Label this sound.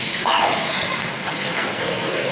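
outdoor ambience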